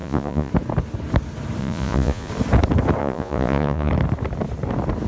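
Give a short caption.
Loud wind buffeting the microphone on a rigid inflatable boat under way at sea, with its engine running and the hull slapping through the waves. The gusts rise and fall.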